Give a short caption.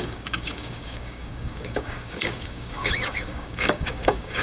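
Locking pliers (vise grips) clinking and rattling against metal as they work a fastener under the car's front end. Scattered small metallic clicks.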